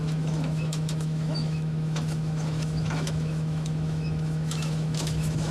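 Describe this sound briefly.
Fire hose and turnout gear rustling and knocking as a firefighter pulls a crosslaid hose line from a fire engine's hose bed and shoulders it, over a steady low hum.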